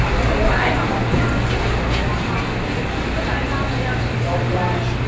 Neili, Taoyuan County - Traditional Market
walking in the Traditional Market, Sony PCM D50 + Soundman OKM II
Zhongli City, Taoyuan County, Taiwan, 16 September